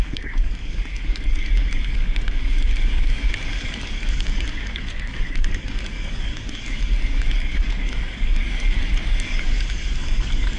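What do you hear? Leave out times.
Wind buffeting an action camera's microphone during a fast downhill snowboard run, a steady deep rumble, with the hiss of a snowboard sliding and carving over snow.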